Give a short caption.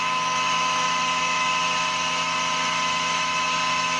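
Electric surface planer running with a steady whine while beech boards are fed across the cutter block.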